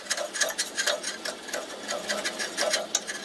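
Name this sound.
chisel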